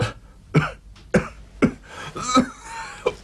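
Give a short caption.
People coughing and clearing their throats.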